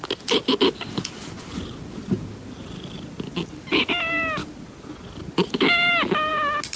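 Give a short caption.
A cat purring steadily while its claws are trimmed, with a few sharp clicks from the nail clippers.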